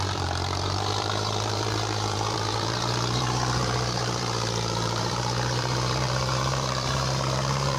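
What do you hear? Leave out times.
Mahindra Arjun Novo 605 DI tractor's four-cylinder diesel engine running hard under heavy load, hauling a fully loaded trolley through deep sand.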